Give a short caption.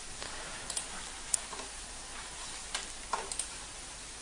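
Typing on a computer keyboard.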